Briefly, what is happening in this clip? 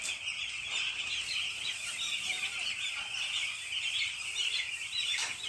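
A large flock of nine-day-old poultry chicks peeping together, a dense, unbroken chorus of many overlapping high cheeps.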